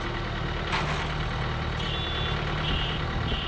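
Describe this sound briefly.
Kubota MU5501 tractor's four-cylinder diesel engine running steadily while pulling a trolley heaped with soil.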